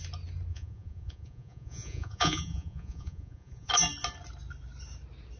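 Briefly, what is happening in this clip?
Handling noises as ceiling fan parts and their packaging are picked up and moved.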